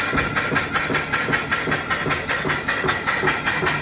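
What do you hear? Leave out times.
Antique horizontal mill steam engine, 3-inch bore and 4-inch stroke, of about the 1890s, running steadily under steam. Its exhaust chuffs in a rapid, even beat over a steady hiss of steam.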